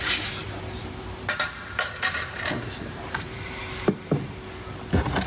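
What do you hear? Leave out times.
Handling noise in a car's boot: carpet and floor covers rustle and slide, with scattered knocks and clicks of plastic trim being moved by hand.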